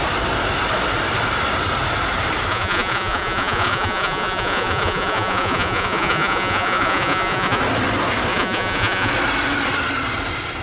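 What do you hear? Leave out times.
A train sounds one short, loud horn blast that falls in pitch.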